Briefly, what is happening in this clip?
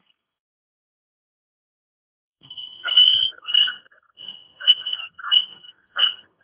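Short, repeated animal calls, each a high note with a rasping edge.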